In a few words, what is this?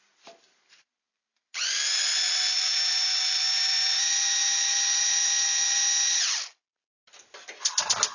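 food chopper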